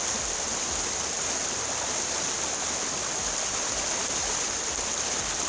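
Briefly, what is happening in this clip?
Fast, shallow river rushing over boulders in white-water rapids: a steady, even rush of water.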